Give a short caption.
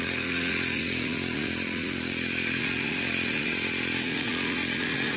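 Mini power tiller's 63 cc four-stroke, air-cooled petrol engine running steadily under load as the tiller is pushed through grassy soil.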